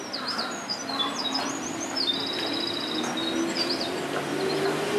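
JR West 221 series electric train pulling away from the platform, its motors giving a whine that climbs in pitch and grows louder as it gathers speed. Small birds chirp and trill over it through the first few seconds.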